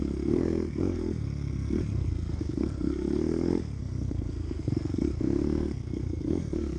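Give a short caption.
Off-road dirt bike engine, close up from the onboard camera, revving hard and falling back again and again as the throttle is opened and shut.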